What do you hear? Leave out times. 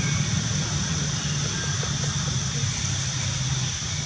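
Outdoor ambience: a steady high-pitched drone under a low rumble, with a handful of short high chirps scattered through.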